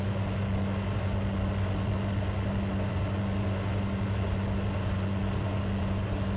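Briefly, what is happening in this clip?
Steady low hum with a constant background noise, unchanging throughout; no distinct handling clicks stand out above it.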